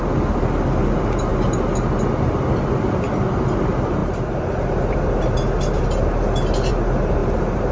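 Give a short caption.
Steady cabin noise of a Boeing 777-200ER in flight: an even rush of airflow and engines with a low hum underneath, and a few faint clicks.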